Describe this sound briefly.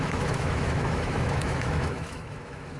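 Automatic car wash brushes and water spray scrubbing over the car's windscreen and body, heard from inside the cabin.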